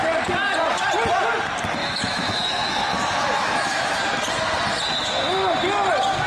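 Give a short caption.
Game noise in a large sports hall: many voices talking and calling out, and basketballs bouncing on the court floor, all echoing.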